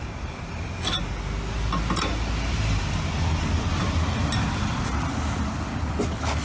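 A few short metallic clicks and knocks from a hydraulic floor jack's handle being worked and then pulled out, over a steady low rumble that swells and eases off in the first half.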